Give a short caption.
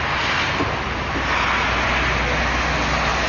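Road traffic: car engines running with a steady low hum and continuous road noise, with a few brief swells as vehicles go by.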